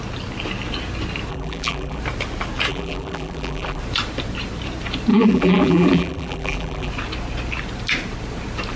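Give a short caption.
Close-miked chewing of a deep-fried, breaded king crab leg, with scattered sharp crunching clicks.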